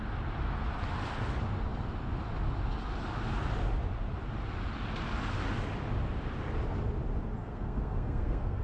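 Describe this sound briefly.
A car driving on a rain-wet road: steady low road and engine rumble, with swells of tyre hiss on the wet surface rising and fading several times as other vehicles pass.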